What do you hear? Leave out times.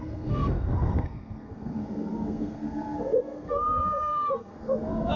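Riders screaming and yelling on a swinging, spinning pendulum flat ride, their cries rising and falling in pitch in two bursts. Wind buffets the microphone in surges as the ride swings.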